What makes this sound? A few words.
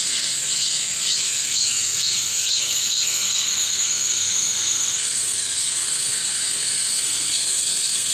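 insects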